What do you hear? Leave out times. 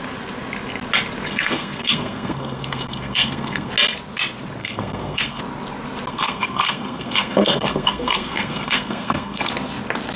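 Utensils clinking and scraping against ceramic bowls, with close-up chewing: a run of scattered sharp clicks and taps.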